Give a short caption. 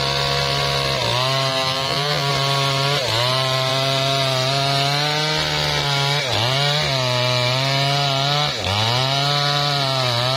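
Small Maestro two-stroke chainsaw cutting into a teak trunk at full throttle, its engine note wavering continuously as the chain loads up in the wood and clears.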